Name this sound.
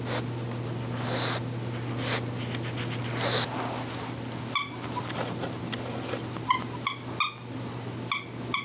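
squeaky toy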